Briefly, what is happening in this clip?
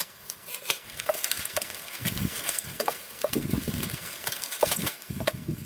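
A cleaver chopping red chilies on a wooden chopping block in quick, irregular knocks, with dull thuds from a wooden pestle pounding in a wooden mortar a few times.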